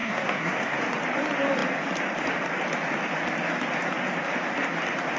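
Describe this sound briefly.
A large audience applauding steadily after a speech.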